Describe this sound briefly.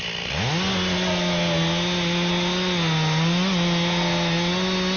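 Two-stroke chainsaw at full throttle cutting through a standing tree trunk in a felling cut.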